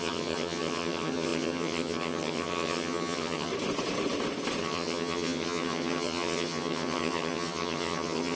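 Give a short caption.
DASWELL BMM 4-26 automatic concrete hollow-block machine running: a loud, steady mechanical din from its motors and press.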